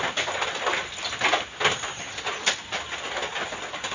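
Knife scraping the scales off small dried fish in short scratchy strokes, several in a few seconds, with birds calling in the background.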